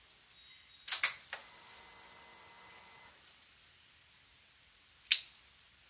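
Motorcycle ignition being switched on: a sharp double click of the key switch about half a second in, then a faint steady electrical hum for about two seconds as the dash powers up, and a single sharp click of a handlebar switch about four and a half seconds in.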